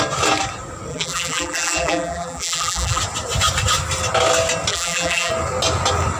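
Metal spatula scraping and knocking against a steel wok: a run of clanks and scrapes, several with a short metallic ring.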